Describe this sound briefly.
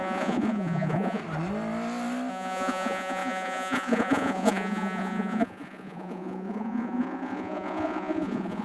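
Rally car engines revving hard, their pitch climbing and dropping again and again through gear changes and lifts off the throttle.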